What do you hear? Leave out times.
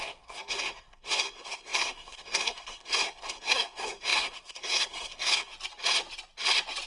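Wooden bowl being turned on a foot-powered pole lathe: a turning tool cutting the spinning wood with a rasping sound in a quick, even rhythm, stroke after stroke as the treadle drives the work back and forth.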